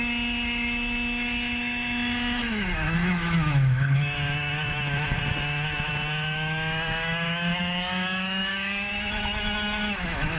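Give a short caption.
Two-stroke racing kart engine at close range, held at high revs on the straights.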